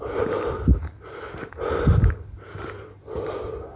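A man breathing close to a phone microphone, three breaths in about four seconds, with two short low thumps in between.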